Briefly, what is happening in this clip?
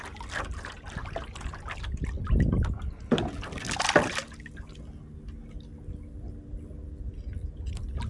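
A small hooked fish splashing and thrashing at the surface beside a kayak as it is fought and lifted from the water, in several separate bursts of splashing and dripping water.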